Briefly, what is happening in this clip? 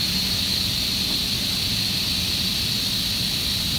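Altendorf WA80 sliding table panel saw running, its blade spinning with a steady high whine over a low hum, while a sheet of birch plywood is fed along it to be cut.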